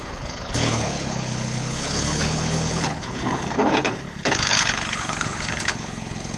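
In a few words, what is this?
vehicle engine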